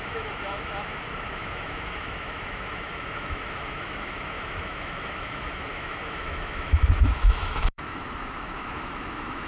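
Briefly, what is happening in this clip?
Steady rush of whitewater rapids.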